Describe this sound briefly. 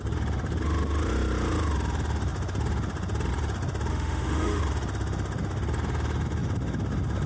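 Engine of the moving road vehicle carrying the recorder, running steadily with its pitch rising and falling as the revs change.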